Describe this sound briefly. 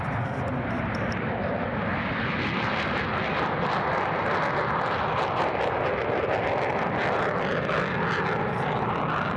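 Military jet aircraft engine noise.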